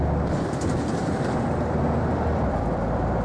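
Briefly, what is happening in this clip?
Inside a Scania N94UB double-decker bus on the move: its 9-litre five-cylinder diesel and driveline run steadily.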